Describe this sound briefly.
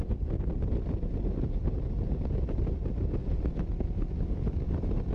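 Steady engine drone and road noise of a vehicle travelling at highway speed, with no change in pace.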